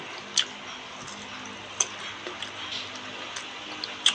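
Close-up eating sounds of crisp green mango being bitten and chewed: a few short, sharp crunchy clicks and mouth smacks over a faint low hum.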